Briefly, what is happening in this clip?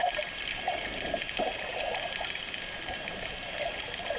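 Muffled underwater water noise heard through a submerged camera.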